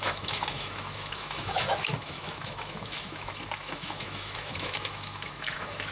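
Ram eating boiled-potato feed from a plastic tray: quiet, irregular clicking and crunching of chewing and of its muzzle working the mash, with one sharper click about one and a half seconds in, over a steady low hum.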